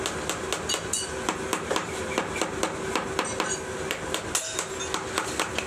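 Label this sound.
hand tool tapping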